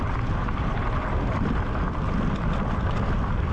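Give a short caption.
Electric bike rolling along a gravel trail: a steady rumble of tyres on loose gravel mixed with wind on the microphone.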